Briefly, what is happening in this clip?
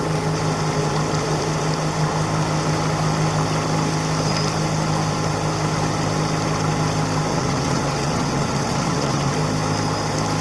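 Boat's outboard motor running steadily as the boat moves down a shallow river.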